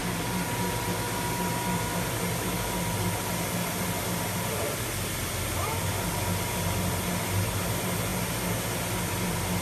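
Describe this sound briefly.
Steady background hum and hiss of a factory hall, with no distinct events.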